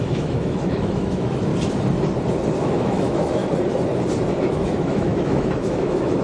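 Chicago Green Line rapid-transit train running on its tracks, heard from inside the car: a steady rumble with occasional faint wheel clicks over the rail joints.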